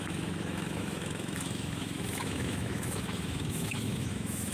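A small engine running steadily, with faint light clicks of footsteps on loose pebbles.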